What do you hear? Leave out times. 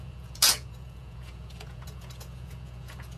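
Sharp metallic clicks and clinks, some single and some in quick clusters, as the steel hooks and threaded rods of a coil spring compressor are handled and fitted onto a strut's coil spring, over a steady low hum.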